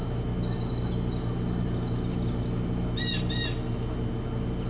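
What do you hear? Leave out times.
Birds chirping and calling in short high notes and quick series throughout, over a steady low hum.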